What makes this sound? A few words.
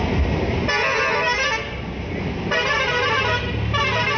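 bus horn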